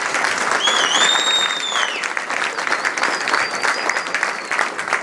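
Crowd applauding, with a loud whistle from the audience about a second in and a fainter one past the middle.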